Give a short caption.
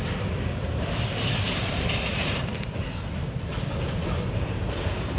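Ferromex freight train's gondola cars rolling past: a steady, loud rumble of steel wheels on rail with a few sharp clacks.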